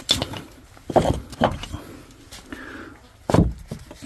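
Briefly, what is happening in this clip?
Flat paving bricks being set down and knocked against one another to cover a rat hole: a handful of separate sharp clacks spread out.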